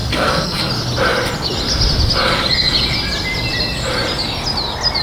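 Small birds chirping busily in short falling calls, with a man panting hard for breath after running, a breath roughly every second.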